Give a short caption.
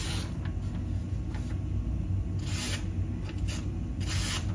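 A folding pocket knife slicing through thin cardboard in repeated short strokes at an uneven pace; the blade is not freshly sharpened. A steady low hum runs underneath.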